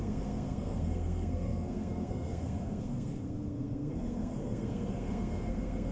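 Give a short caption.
Diesel engine of a Scania OmniCity 12 city bus, heard from inside the passenger cabin.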